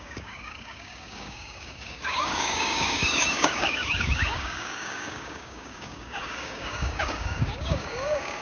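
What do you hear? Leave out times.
Electric motors of radio-controlled monster trucks whining.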